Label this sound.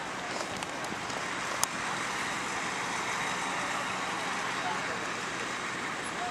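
traffic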